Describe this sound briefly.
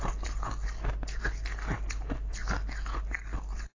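Close-miked crunching and chewing of ice: bites into a frosted ice block.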